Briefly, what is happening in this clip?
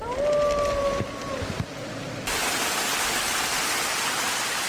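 Fountain water pouring down a stone wall.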